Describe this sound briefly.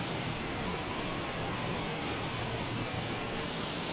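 Steady rushing noise.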